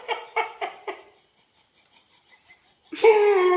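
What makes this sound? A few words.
laughter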